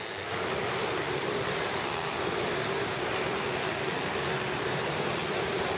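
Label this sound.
dirt bike engine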